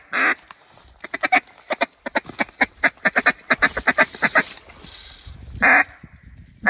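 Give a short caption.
Mallard duck call blown in runs of loud, sharp hen quacks, each run starting loud and tapering off.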